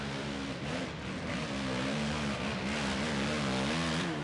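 A race quad's (ATV's) engine revs hard as it climbs a steep dirt hill. The pitch wavers quickly up and down as the rear wheels spin and dig in, and it grows louder before dropping back near the end.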